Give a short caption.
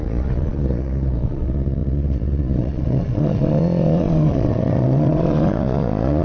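Racing motorcycle engines revving as bikes accelerate out of the pit lane onto the track, one after another.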